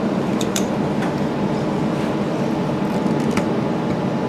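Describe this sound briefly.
Alstom Citadis 302 tram running, heard from on board.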